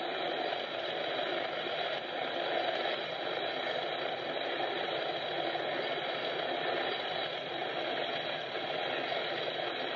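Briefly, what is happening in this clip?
BNSF coal train passing a grade crossing, heard through a webcam stream as an even, unchanging noise with no distinct clanks or horn.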